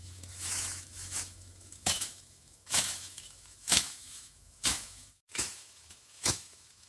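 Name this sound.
hand tool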